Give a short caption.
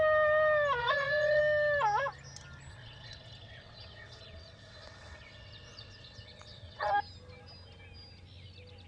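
Coyote howls.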